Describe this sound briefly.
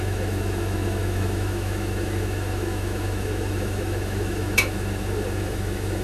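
Sharp clicks from a glass-working kiln.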